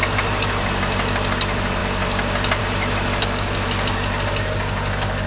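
C4 Corvette's V8 idling with a steady run of irregular sharp knocks from inside the engine, not from a pulley or other moving part outside it. The owner calls it knocking terribly, which a friend guesses may be a bad lifter or a blown motor.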